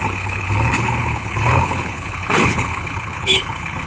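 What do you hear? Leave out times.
JCB backhoe loader's diesel engine running steadily as the machine works, with a few sharp metallic clanks from the bucket and arm.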